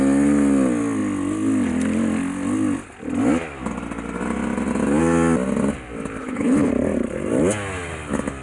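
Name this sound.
dirt bike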